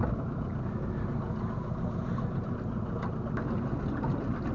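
Wind buffeting the microphone of a camera on a small aluminium boat, a steady low rumble with water sounds, and a short knock at the very start.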